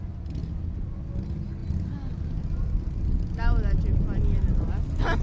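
Wind buffeting the onboard camera microphone of a Slingshot ride capsule as it swings in the air: a steady low rumble. Riders laugh over it, a falling laugh about three and a half seconds in and a short sharp one near the end.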